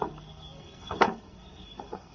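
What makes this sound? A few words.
spatula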